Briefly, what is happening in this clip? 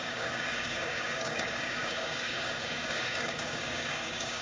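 Butane micro torch burning on a low flame with a steady hiss, heating a PL259 connector while solder is melted into it.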